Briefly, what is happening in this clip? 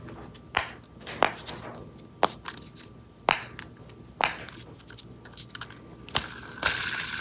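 Silicone pop-it bubbles on a simple-dimple fidget spinner being pressed.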